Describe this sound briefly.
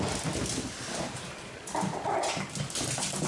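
Chihuahua puppies vocalising in short, irregular sounds as they play with each other.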